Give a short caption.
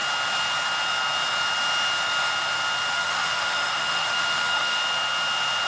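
Rolls-Royce Spey turbofans of a parked Hawker Siddeley Nimrod running on the ground: a steady jet rush with a strong high-pitched turbine whine.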